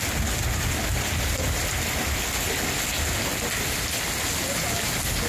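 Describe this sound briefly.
Heavy rain falling steadily, with individual drops ticking sharply now and then.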